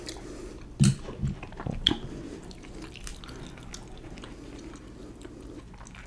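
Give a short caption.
Close-miked chewing and wet mouth sounds of eating sauce-coated mussels, with scattered small clicks of shells and a fork as the mussels are picked out.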